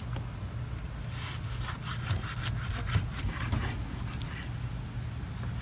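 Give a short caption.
Kitchen knife slicing raw wild pig meat on a wooden chopping board.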